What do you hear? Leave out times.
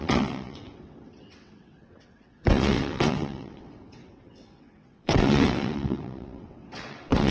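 A 2-inch, 49-shot fireworks cake firing its final shots.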